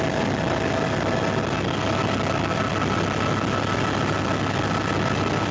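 Helicopter in flight, heard from inside the cabin: a steady, dense engine and rotor noise with a constant high whine running over it.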